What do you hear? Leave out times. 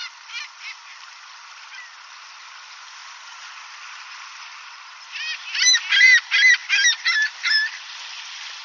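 Lakeshore waterbirds, ring-billed gulls and Canada geese, calling in loud bouts of quick repeated notes.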